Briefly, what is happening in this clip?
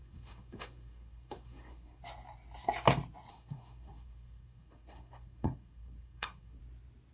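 Close handling sounds of sticker work on a plastic model cup: a hobby knife scratching on a sticker sheet and tweezers tapping against plastic, heard as scattered small clicks and taps.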